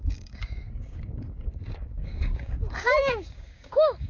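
A puppy gives a quick run of high, squeaky whimpering yelps about three seconds in and one more short cry at the very end, over a low rumbling background.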